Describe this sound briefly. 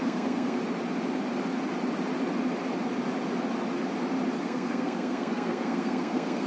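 Steady machinery drone with a strong low hum, unchanging throughout, from heavy offshore plant machinery.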